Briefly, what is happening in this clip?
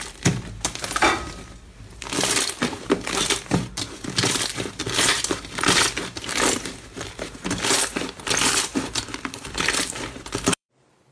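Hands squishing and kneading slime, a dense run of sticky crackles and pops.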